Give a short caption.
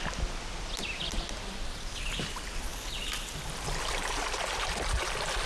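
Outdoor marsh ambience.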